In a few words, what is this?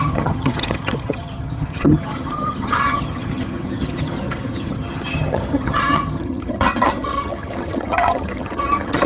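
poultry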